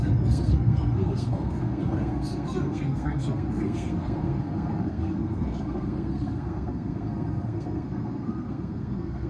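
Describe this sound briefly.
Steady low rumble and rushing of bubbles streaming past a submarine ride's porthole as it dives, heard inside the cabin.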